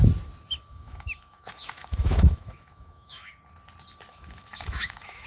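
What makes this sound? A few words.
starling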